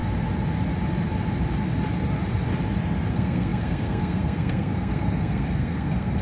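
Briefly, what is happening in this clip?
Airliner cabin noise on the approach to landing: a steady deep rumble of the jet engines and rushing air, heard from inside the cabin, with a thin whine that slowly drops in pitch.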